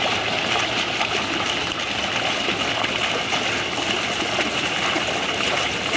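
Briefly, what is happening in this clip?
Three upright foaming water jets of a small pool fountain shooting up and splashing back into the basin: a steady rushing splash of falling water.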